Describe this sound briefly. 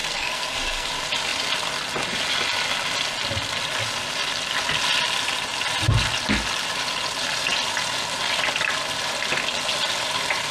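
Banana fritters in tempura batter frying in a countertop deep fat fryer, the oil bubbling and sizzling steadily. A few short knocks and clatters break in.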